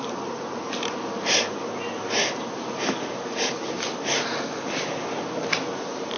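Drawing strokes on paper: short scratchy strokes coming a little under a second apart, with a quick cluster near the end, over a faint steady room hum.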